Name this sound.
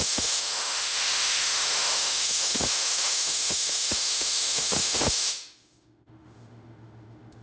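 air blow gun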